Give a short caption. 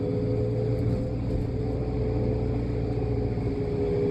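Inside the cabin of a New Flyer D60LF articulated diesel bus on the move: steady engine drone and road noise, with a steady whine that dips and rises slightly in pitch.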